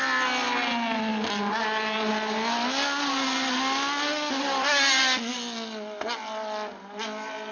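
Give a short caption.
Hillclimb race cars running hard up the course, one after another. The engines rev up and drop back again and again through the gear changes.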